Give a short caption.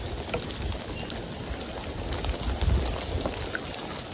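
Light rain falling faintly as a soft, even hiss with scattered drip ticks, broken by a few dull low thumps.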